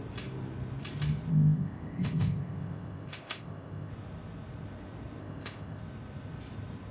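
Camera shutter clicking about six times at irregular intervals, several as quick double clicks, over a steady low background. Two short, louder low sounds come between the second and third clicks.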